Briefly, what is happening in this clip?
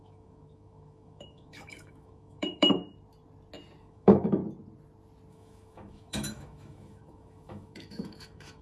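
Glass clinks and knocks as a glass liqueur bottle and a plastic measuring spoon are handled over an empty glass jar and set down.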